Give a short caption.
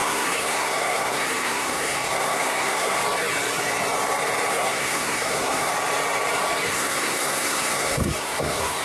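A hand-held hair dryer running steadily with a faint whine, blowing air onto wet pour paint.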